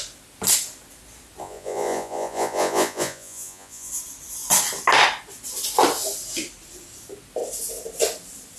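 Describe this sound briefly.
Cardboard tube being opened by hand: the lid scrapes and slides, something inside rustles, and there are several short knocks of handled objects.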